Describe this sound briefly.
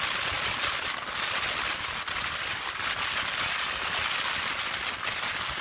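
Wind rushing and buffeting over the microphone of a motorcycle at highway speed, a constant crackling hiss with road and engine rumble beneath it.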